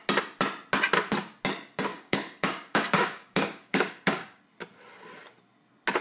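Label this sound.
knife on can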